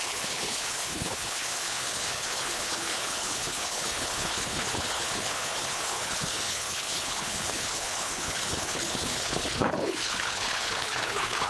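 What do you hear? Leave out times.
Jeep Cherokee ploughing through deep water: a steady rush of splashing water thrown up by the wheels, with the engine running underneath and its pitch rising and falling.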